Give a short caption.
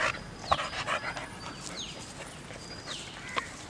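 A pit bull panting and chewing at a raw whole chicken.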